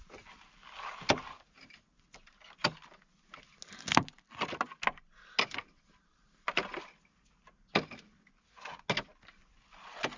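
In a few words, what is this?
digging tool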